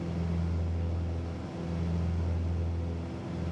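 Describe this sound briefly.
Aircraft engine drone heard inside the cabin.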